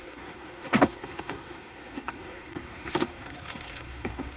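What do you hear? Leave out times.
Small hard objects clinking and knocking as they are handled.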